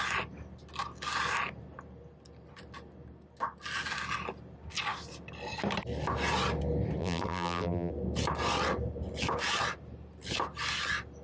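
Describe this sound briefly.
A chef's knife slicing bell peppers into strips on a plastic cutting board.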